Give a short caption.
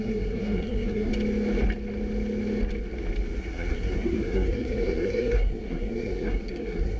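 Motorboat engine running at speed, with the rush of its churning wake.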